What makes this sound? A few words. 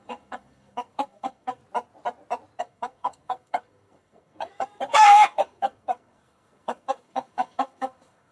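goat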